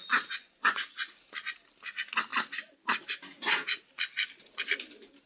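Domestic ducks quacking: a busy run of short quacks, about four a second, with brief pauses between runs.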